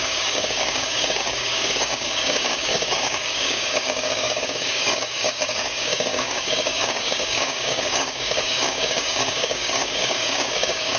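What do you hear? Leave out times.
Electric hand mixer running steadily, its beaters whipping egg whites in a stainless steel bowl toward stiff peaks.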